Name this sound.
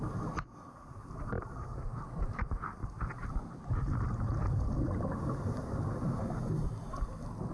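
scuba bubbles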